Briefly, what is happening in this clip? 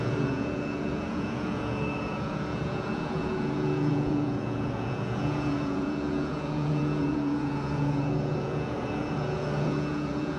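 Royal commercial upright vacuum cleaner running steadily over carpet with a high whine.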